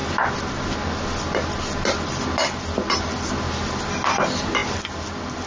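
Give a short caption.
Utensils working cooked rice in a stainless steel bowl.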